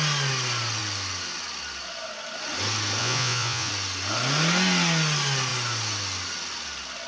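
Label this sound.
car engine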